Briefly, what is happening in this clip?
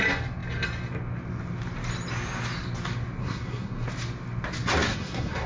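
Scattered clunks, scrapes and rattles of hands working at a sectional metal garage door, fitting 1.5-inch PVC pipe couplers that hold fishing rods.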